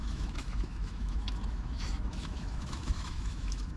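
A steady low rumble inside a car, with faint rustles of foil sandwich wrappers and chewing as two people eat.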